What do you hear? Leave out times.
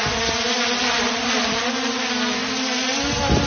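DJI Mini 3 Pro drone hovering low, its four propellers giving a steady buzzing whine that wavers slightly in pitch.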